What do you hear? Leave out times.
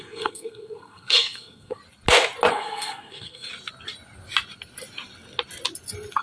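A few sharp knocks and clicks.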